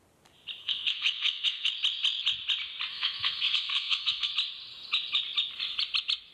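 Middle spotted woodpecker calling: short notes repeated quickly, about seven a second, in three runs starting about half a second in.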